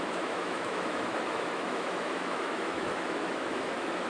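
Steady background hiss from the recording microphone and room, with no distinct events.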